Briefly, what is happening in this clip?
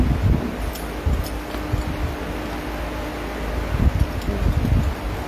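Low rumble and rustling from a handheld phone microphone being moved about and brushed, over a steady hum.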